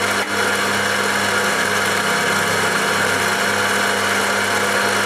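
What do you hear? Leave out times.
Milling machine running at about 1000 RPM while a small four-flute carbide end mill mills along the top of a steel strip, taking off the scale.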